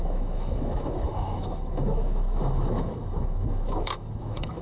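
Wind buffeting the microphone over a steady wash of water around a small boat's hull, with a sharp click about four seconds in.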